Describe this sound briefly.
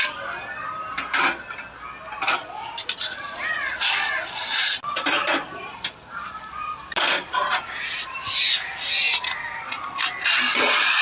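Metal tongs and steel skewers clicking, clinking and scraping as grilled chicken pieces are pulled off the skewers into a clay platter, in irregular knocks with a longer run of scraping part way through. Chickens cluck now and then in the background.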